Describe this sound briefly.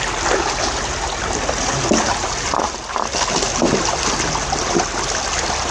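Shallow rocky stream flowing steadily, with water being stirred by hands and feet.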